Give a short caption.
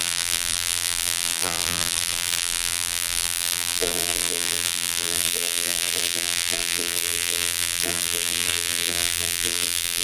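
Vegetables, egg and meatballs sizzling steadily in an aluminium wok while a spatula stirs and scrapes them.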